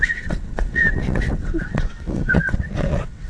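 Low rumble of wind and handling on a handheld action camera's microphone while walking, with a few light knocks and about six short, high chirps scattered through.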